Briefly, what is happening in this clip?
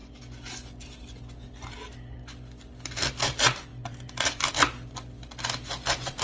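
Kitchen knife shaving the edge of a styrofoam disc: irregular bouts of scraping and crunching of the foam, with short pauses between strokes.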